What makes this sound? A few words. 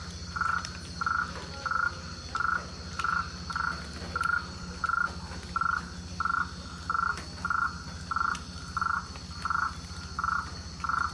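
frog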